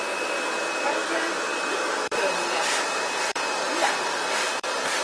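Canister vacuum cleaner running steadily, a loud even hiss with a thin high whine, its nozzle drawn through a cat's fur. The hiss swells briefly now and then, and the sound breaks off for an instant a few times.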